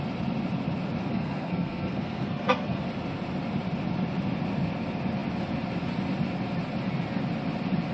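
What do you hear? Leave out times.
Steady low rushing noise of strong storm wind under a supercell.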